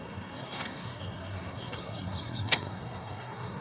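Small birds chirping and twittering over a low, even background hiss, with one sharp click about two-thirds of the way through.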